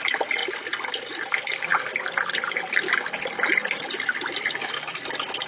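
Water splashing and trickling steadily into a garden pond, a continuous crackling patter of falling water.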